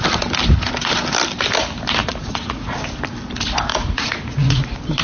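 Footsteps and rustling, crunching handling noise on a handheld phone microphone while walking, a string of irregular clicks and snaps with two loud cracks close together about one and a half seconds in.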